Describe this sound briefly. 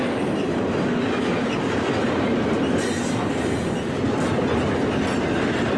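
Double-stack intermodal container well cars rolling past on steel rails: a steady loud rumble of wheels with clickety-clack over the rail joints, and a few brief brighter passages of higher-pitched wheel noise.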